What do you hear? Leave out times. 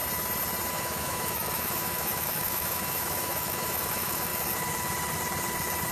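Helicopter running steadily, heard from on board: a constant rush of rotor and engine noise with a steady high whine.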